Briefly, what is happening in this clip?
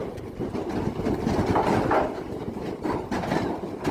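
Zebu heifers' hooves clattering and knocking on the floor of a livestock trailer as they crowd out of the rear door and jump straight down to the ground with no loading ramp, a steady rumbling clatter broken by many irregular bangs.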